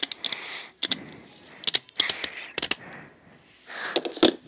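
Handling noise close to the microphone: a string of sharp clicks and knocks with short bursts of rustling as the phone camera is fumbled.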